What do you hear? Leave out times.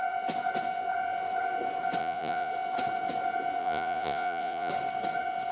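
Japanese railway level-crossing alarm bell ringing steadily while an Iyotetsu electric commuter train passes over the crossing.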